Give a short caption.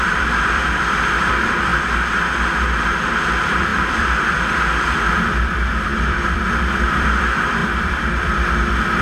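Snowmobile getting under way.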